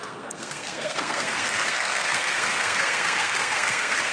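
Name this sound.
applause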